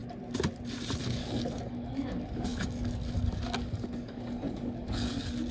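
Paper mailing envelope being handled, rustling, with a few light clicks and taps, over a steady low hum.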